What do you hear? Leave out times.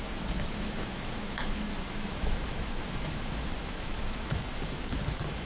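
Computer keyboard being typed on in short runs of key presses.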